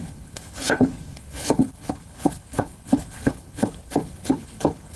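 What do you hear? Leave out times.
Steel cleaver chopping through boiled bamboo shoot onto a thick round wooden chopping block.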